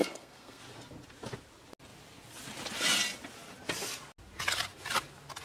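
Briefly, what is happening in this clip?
A metal trowel scraping and spreading wet mud plaster over mud bricks in several separate strokes.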